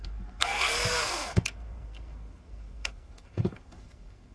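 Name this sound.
cordless drill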